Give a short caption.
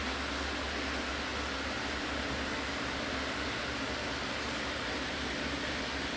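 Aquarium filter running: a steady low hum over a constant hiss.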